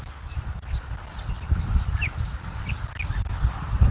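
Wind rumbling on an outdoor camera microphone in uneven gusts, with short, very high-pitched bird chirps repeating over it.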